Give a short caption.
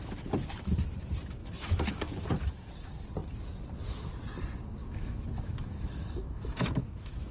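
A boat's engine runs as a steady low rumble while it trolls under way. Irregular sharp clicks and knocks, the loudest sounds, come through it.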